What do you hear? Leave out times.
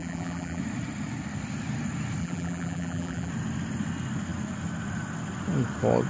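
Steady low engine hum with a constant high-pitched insect trill over it.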